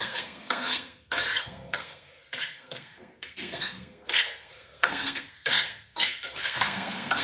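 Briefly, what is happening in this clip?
Steel spoon stirring a dry flour-and-sugar mix in a steel pan.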